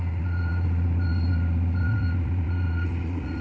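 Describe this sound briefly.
John Deere 35G compact excavator's diesel engine running under varying load, rising and falling.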